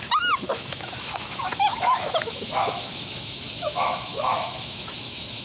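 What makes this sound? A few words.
puppy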